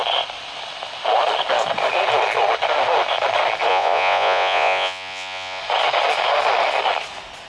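Automated NOAA Weather Radio voice reading a broadcast through the small, tinny speaker of a Midland weather alert radio, in phrases broken by short pauses.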